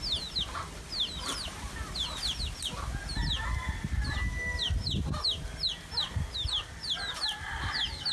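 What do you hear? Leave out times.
Chickens.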